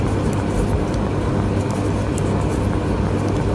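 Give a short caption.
Knitting needles clicking and scraping faintly as stitches of yarn are worked, over a steady low hum.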